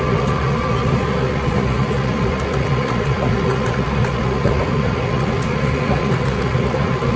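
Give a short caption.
Steady room hum with a few faint ticks.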